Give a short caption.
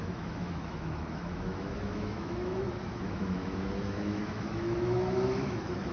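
Street traffic rumble with a small car's engine accelerating past.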